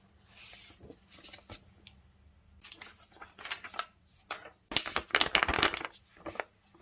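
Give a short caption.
Paper and thin card rustling, sliding and crinkling as gloved hands open a cardboard document sleeve and take out a paper leaflet and a sheet of Apple stickers.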